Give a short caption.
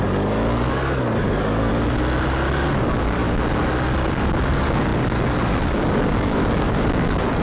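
2010 Triumph Bonneville T100's parallel-twin engine running at low speed.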